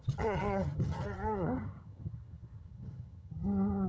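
A person's wordless, moaning voice, its pitch quavering rapidly up and down: several drawn-out moans in the first two seconds, then one more near the end.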